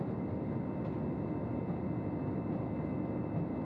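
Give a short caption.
Steady running noise inside a JR Shikoku 2700 series diesel express railcar at speed: a continuous low rumble of engine and wheels on rail, with a faint high whine over it.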